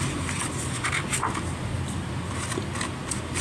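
Fingers handling the corner of a glossy picture-book page: faint scattered clicks and light paper rustles.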